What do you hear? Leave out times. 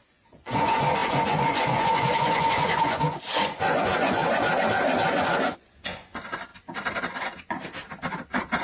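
A hand tool cutting into a clamped wooden block.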